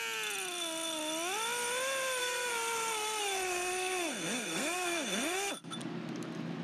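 Power grinding tool working the inside of a notch in chromoly tube. Its motor whine sags and wavers as it bites, dips sharply twice about four and a half seconds in, and cuts off suddenly about five and a half seconds in.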